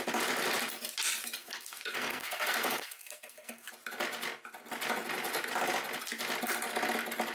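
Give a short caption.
Drawknife shaving a wooden axe handle held in a bench vise: a run of rasping cutting strokes, each lifting a curled shaving, with short pauses between strokes.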